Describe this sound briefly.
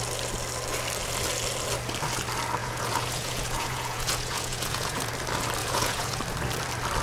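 Water running steadily, with a low steady hum underneath.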